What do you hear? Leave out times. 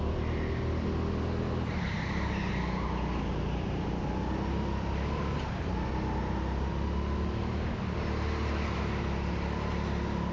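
Go-kart engine heard from on board, running hard with its pitch climbing and falling again and again as the kart accelerates and brakes, and tyres squealing briefly several times.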